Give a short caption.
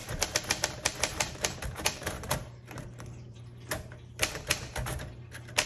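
1947 Royal Quiet Deluxe manual typewriter typed on briskly: quick runs of sharp key and typebar strikes.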